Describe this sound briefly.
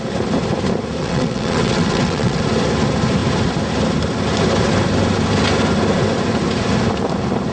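Wind buffeting the microphone on a sailboat under way, over a steady low drone.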